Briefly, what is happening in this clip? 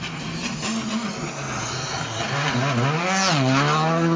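Skoda Fabia R5 rally car engine at racing speed.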